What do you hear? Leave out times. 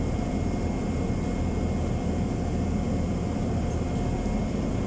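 Scania OmniCity 12 m diesel city bus heard from inside the passenger cabin: the engine runs steadily with its cooling fan engaged, a steady whine over the low drone.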